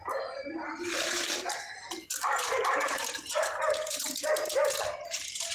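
A dog barking repeatedly, short barks about once or twice a second.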